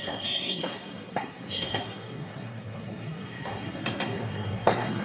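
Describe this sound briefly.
Metal spatula scraping and tapping against a steel kadai while a paratha is pressed and turned in it: irregular clinks and scrapes.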